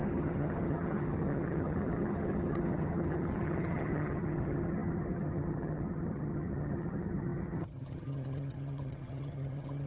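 Steady engine and road noise heard from inside a moving car, recorded through a dash cam. About seven and a half seconds in it cuts to a different car recording, slightly quieter, with a steady low engine hum.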